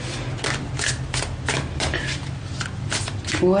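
A tarot deck being shuffled by hand: a run of quick, irregular card clicks, about five a second. A woman's voice begins near the end.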